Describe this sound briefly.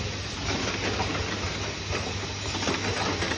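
Automatic hydraulic hinge assembly machine running.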